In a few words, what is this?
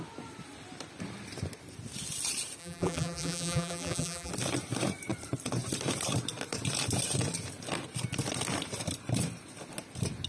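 handling noise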